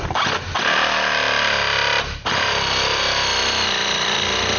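Cordless demolition hammer chiseling out a concrete slab: two short blips, then steady rapid hammering with a brief break a little past two seconds in.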